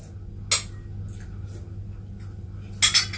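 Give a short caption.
Metal spoon clinking against a bowl of cereal and milk, sharp clinks at irregular intervals as it scoops, over a steady low hum.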